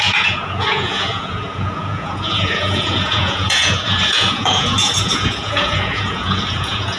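Beaten egg frying in hot oil in an iron wok, sizzling loudly just as it goes in. A metal ladle clinks and scrapes against the wok several times about four to five seconds in.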